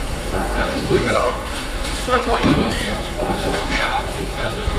cologne, am hof, brauhaus früh
eingangsbereich und gang durch das brauhaus, mittags. internationale stimmen, spülanlage, ausschank, gläserklirren, köbessprüche
soundmap nrw: social ambiences/ listen to the people - in & outdoor nearfield recordings, listen to the people
July 2008